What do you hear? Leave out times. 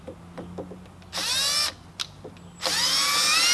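Cordless drill drilling a screw hole in an RV screen door frame.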